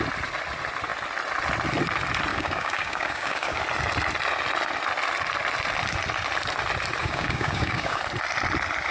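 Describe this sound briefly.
Vegetation fire burning through trees and scrub: a steady rushing crackle with irregular low pops.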